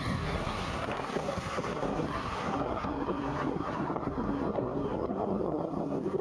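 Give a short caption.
BMW sedan driving past at speed, its engine and tyre noise mixed with heavy wind buffeting on the microphone.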